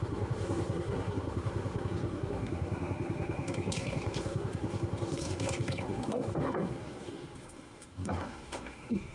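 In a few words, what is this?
engine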